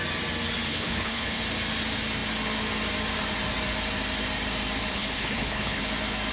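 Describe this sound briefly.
A large industrial band saw running steadily while it cuts lengthwise through a big teak log.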